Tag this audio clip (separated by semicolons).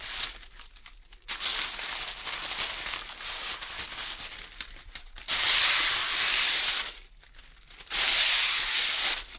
Dry; Flowers; Crunch; Break